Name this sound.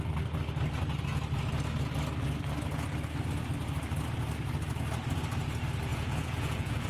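truck engine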